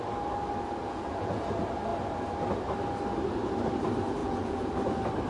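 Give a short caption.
Yokohama Municipal Subway 3000A train running, heard from inside the passenger car: the whine of its Mitsubishi GTO-VVVF traction system over a steady rolling rumble.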